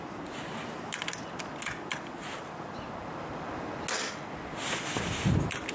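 Two shots from a Brocock Compatto PCP air rifle, each a sharp crack, about four and a half seconds apart. Between and after them come smaller clicks of the side lever being worked to cock and load it.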